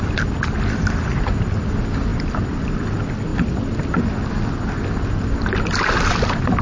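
Steady low rumble of wind and water on a kayak, with scattered light clicks and a brief rustle about six seconds in, as tackle and bait are handled.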